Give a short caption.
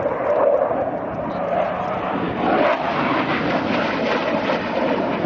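MiG-29 fighter's twin RD-33 turbofan engines as the jet flies overhead: a loud, steady jet noise with no break.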